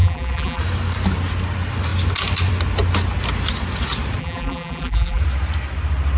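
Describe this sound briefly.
Hand work on parts under the hood, likely the one more item he forgot to disconnect.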